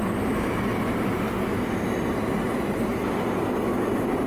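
Kawasaki-built R62 subway train running out of the station into the tunnel: a steady rail rumble, easing slightly and then swelling again near the end.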